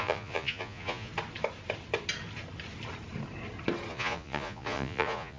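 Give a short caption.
Metal forks clicking and scraping in plastic takeout bowls, with close-up chewing of food: many short, irregular clicks.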